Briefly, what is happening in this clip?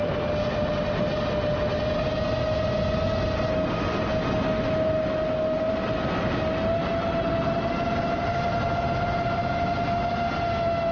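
The motors and propellers of an iFlight Chimera7, a 7-inch long-range FPV quadcopter, whine at steady cruise throttle over the rush of prop wash and wind.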